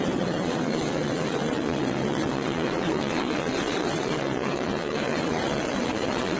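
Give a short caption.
Steady, loud, rough roar of a tandem-rotor helicopter's rotors, with rotor wash buffeting the microphone.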